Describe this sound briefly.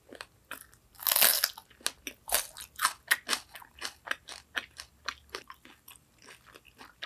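Close-up eating sounds of fried chicken wings being torn apart, bitten and chewed: many irregular crisp crunches and wet mouth clicks.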